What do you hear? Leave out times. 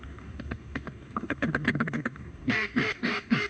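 Mallard duck call blown hard in a run of quick quacks: a soft, fast chatter first.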